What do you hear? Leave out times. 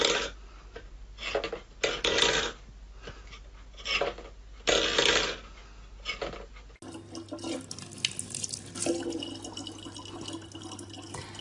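A cat pawing a stainless steel bowl on a wooden floor, the metal scraping and clattering in short, irregular bursts.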